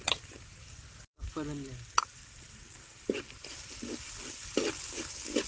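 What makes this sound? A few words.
frying pan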